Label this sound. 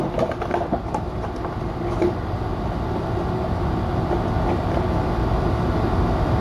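cat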